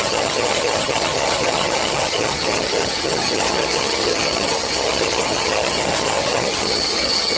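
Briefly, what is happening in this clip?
Electric hand mixer running steadily at speed, its beaters whipping heavy cream to a firm consistency, with a steady high motor whine.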